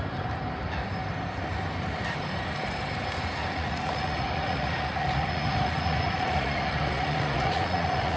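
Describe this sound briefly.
Steady mechanical hum with a thin whining tone, growing slowly louder.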